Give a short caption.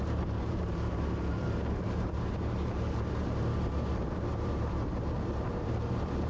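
Outboard motor running steadily as a small aluminum fishing boat travels on the river, with wind buffeting the microphone and water rushing past the hull.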